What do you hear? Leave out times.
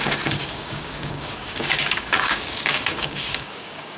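A large sheet of creased origami paper being handled, unfolded and refolded: irregular rustling and crinkling with sharp crackles and clicks along the creases.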